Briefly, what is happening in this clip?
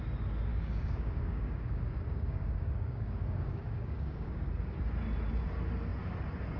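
Steady engine and road rumble of a moving bus heard from inside the cabin.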